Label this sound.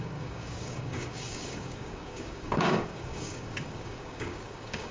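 knock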